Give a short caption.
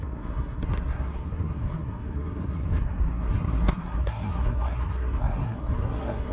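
Wind rumbling on a chest-worn action camera's microphone while its wearer runs on an artificial-turf football pitch, with scattered knocks of footfalls and indistinct shouts of players in the distance.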